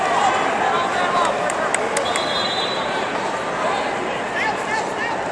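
Arena crowd at a wrestling bout: many voices shouting and cheering over one another, with a few sharp slaps or clicks about one and a half to two seconds in.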